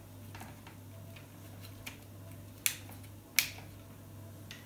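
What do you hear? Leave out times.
Sharp plastic clicks and light taps from the plastic end fittings of an Aquael Leddy Tube RetroFit LED tube being adjusted and seated in a fluorescent-tube fixture.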